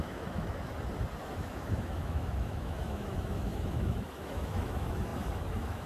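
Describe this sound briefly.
Muddy floodwater rushing past in a swollen torrent: a steady, dense rush of water.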